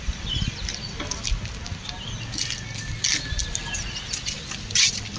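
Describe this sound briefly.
Outdoor village ambience: faint bird chirps with scattered sharp clicks and a low steady hum underneath.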